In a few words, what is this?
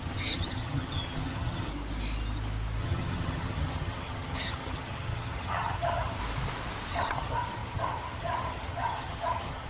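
dog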